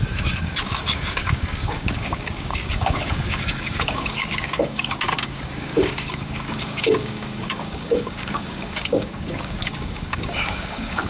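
Small waves lapping against the hull of a small boat, with soft slaps roughly once a second through the middle of the stretch, over a low steady rumble and a few light handling clicks.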